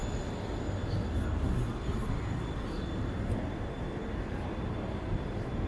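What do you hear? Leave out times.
Steady low rumble of outdoor city ambience heard while walking.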